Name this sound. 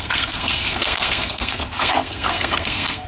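plastic bag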